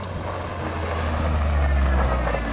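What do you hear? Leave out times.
Pickup truck engine revving as it drives over a dirt track toward and past.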